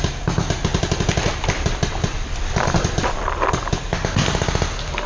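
Paintball markers firing rapid strings of shots, about ten a second, thinning to scattered pops with one louder pop near the end.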